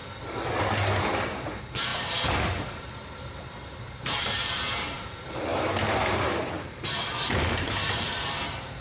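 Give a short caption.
Rotary blister-sealing machine cycling.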